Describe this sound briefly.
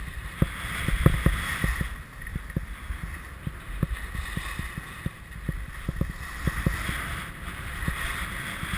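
Skis hissing and scraping over packed snow during a downhill run, with wind buffeting the microphone.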